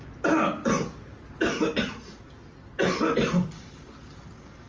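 A person coughing in three short fits, about half a second, a second and a half and three seconds in, the first and last each with two or three coughs.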